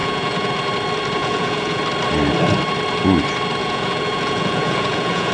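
Metal lathe running steadily, its gear train giving a constant mechanical whir with a steady tone, while an angled chamfer tool is fed against the edge of the spinning workpiece.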